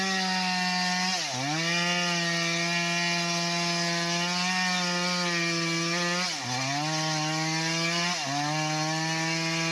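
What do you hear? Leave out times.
Stihl two-stroke chainsaw running at high revs as it cuts into the base of a sonokeling (Indian rosewood) trunk, its engine note sagging and recovering several times.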